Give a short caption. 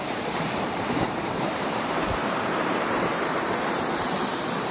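Lake Michigan waves washing through slushy ice along a frozen shoreline, a steady hiss of water with some wind.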